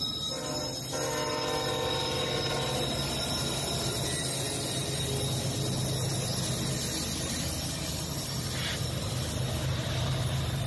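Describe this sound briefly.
Union Pacific freight train's diesel locomotives running past close by as they come out of a tunnel, with a steady low engine hum and a steady high wheel squeal.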